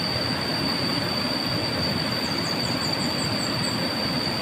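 Steady rush of a flowing river with a continuous high insect drone over it. Near the middle a bird gives a quick run of about eight high chirps.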